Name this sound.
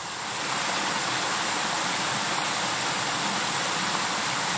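stream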